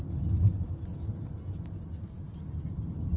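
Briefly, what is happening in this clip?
Low rumble of a moving car heard from inside the cabin, swelling and easing irregularly.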